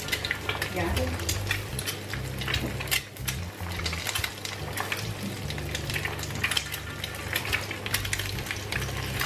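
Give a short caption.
Two eggs frying in hot oil in a frying pan.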